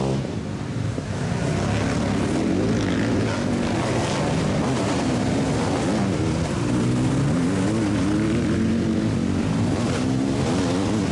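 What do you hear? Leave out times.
A pack of motocross sidecar outfits racing on a dirt track, many engines revving hard at once.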